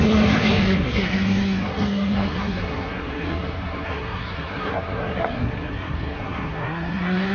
Donington Park Circuit, Derby, United Kingdom - British Motorcycle Grand Prix 2004 ... 125 ...
British Motorcycle Grand Prix 2004 ... 125 free practice ... one point stereo mic to mini-disk ...
24 July, 09:00